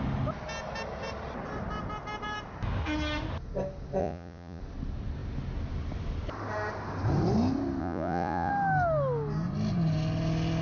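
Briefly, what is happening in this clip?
Road traffic passing.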